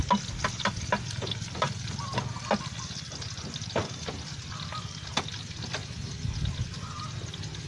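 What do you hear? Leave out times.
Metal utensil knocking and scraping against a wok as pond snails in their shells are stirred in hot oil, with light frying sizzle underneath.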